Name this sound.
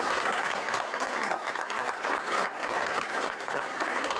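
applause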